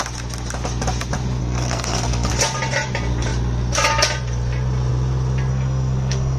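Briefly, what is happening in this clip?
Kubota mini excavator's diesel engine running steadily while the boom and bucket with hydraulic thumb swing and lift, with sharp metallic clanks and clinks from the arm's linkage.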